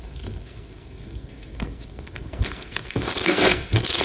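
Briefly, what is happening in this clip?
Hands squeezing and kneading a mass of glossy slime, which gives sharp, sticky crackles and pops as it is pressed and stretched.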